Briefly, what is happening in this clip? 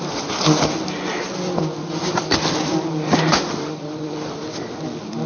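Biting flies buzzing close by, the pitch wavering as they circle. A few sharp knocks of a digging tool on stones in the soil can be heard.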